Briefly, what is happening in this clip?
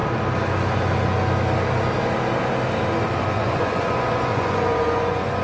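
Large farm tractor's diesel engine running steadily at close range.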